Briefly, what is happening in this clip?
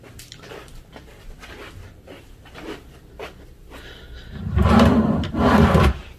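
A wooden hotel-furniture drawer sliding and shutting.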